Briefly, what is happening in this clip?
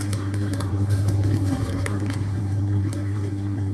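A cat rummaging with its head inside a metal sweet tin full of wrapped sweets: scattered crinkles of wrappers and light clicks and taps against the tin, over a steady low hum.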